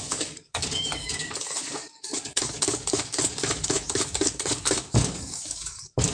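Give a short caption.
Hand whisk beating thick cake batter in a plastic bowl: fast, rhythmic clicking and slapping strokes, with a few brief pauses.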